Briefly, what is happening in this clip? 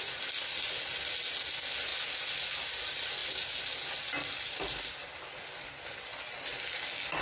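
Asparagus risotto sizzling in a frying pan on a gas hob as it cooks in broth, stirred with a wooden spoon.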